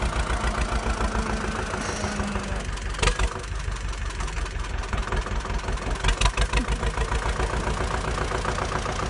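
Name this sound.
tractor engine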